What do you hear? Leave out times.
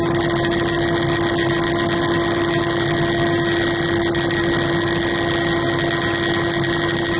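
Pulsed laser ablation of a gold target under water: a steady buzz with a fine, rapid crackle as the laser pulses strike the metal and throw off gold nanoparticles.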